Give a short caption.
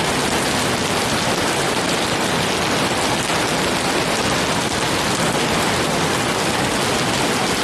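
Rain falling steadily on wet paved ground and puddles: an even hiss of many drops, with the odd single splash standing out.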